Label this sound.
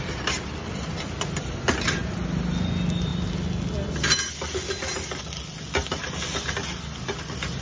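spatula on pan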